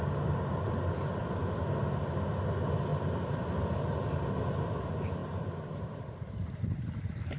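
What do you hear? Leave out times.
Steady low engine drone of a large river cruise ship passing on the river.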